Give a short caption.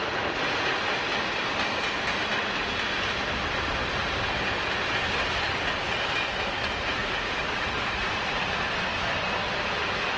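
Steady rumble and hiss of a long freight train's steel wheels rolling on the rails as car after car passes, unbroken and even in loudness.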